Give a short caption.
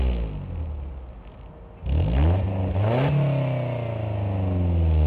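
A Mercedes C230 Kompressor's supercharged four-cylinder engine sounding through an aftermarket Magnaflow muffler, heard close behind the exhaust tip. It runs at low revs.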